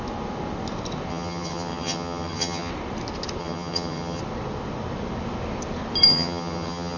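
Light clicks and ticks of small metal parts and a hand tool as the jet-ski handlebar levers are worked and fastened, with one sharper metallic clink that rings briefly about five and a half seconds in, over a steady low background noise.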